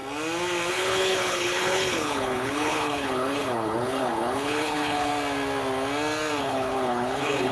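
Chainsaw cutting a big piece off a standing tree trunk, the engine running loud and its pitch rising and dipping over and over as the chain bites into the wood.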